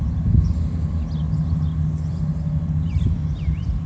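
A steady low motor hum, like a running vehicle engine, with a brief thump about half a second in and a few faint high chirps near the end.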